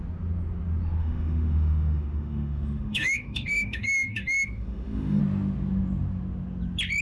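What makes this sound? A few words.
thrush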